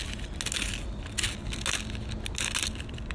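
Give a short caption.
Hand pepper mill grinding black peppercorns into a jar.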